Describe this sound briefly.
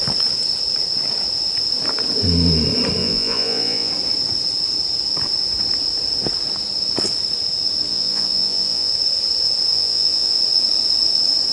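A steady, unbroken high-pitched chorus of night-singing insects.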